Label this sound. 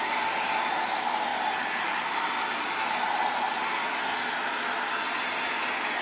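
hair dryer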